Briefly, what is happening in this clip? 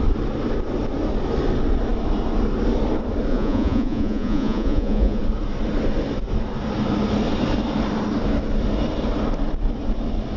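Two GE90-110B1L turbofan engines of a Boeing 777F freighter running at taxi power as the aircraft taxis. The sound is a steady, loud jet noise with a faint, even whine.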